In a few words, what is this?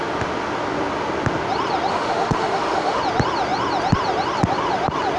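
siren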